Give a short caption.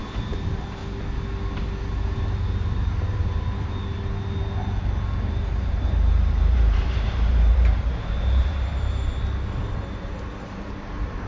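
Outdoor city ambience.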